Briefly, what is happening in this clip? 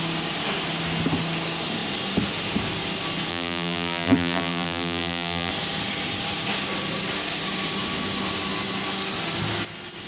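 Handheld ultrasonic welding gun running against a plastic part: a loud, steady hiss with a low hum underneath.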